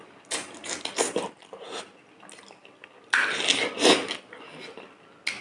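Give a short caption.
Close-up chewing and wet mouth sounds of a person eating rice mixed with fish curry by hand, coming in irregular bursts with short pauses between mouthfuls.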